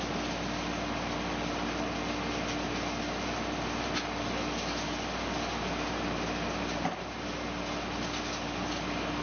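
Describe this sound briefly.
Old circular sawmill's machinery running steadily.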